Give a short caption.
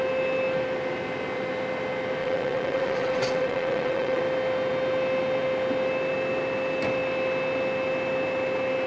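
A steady hum: one constant, unwavering high-pitched tone with fainter steady tones above it, with a few faint ticks late on.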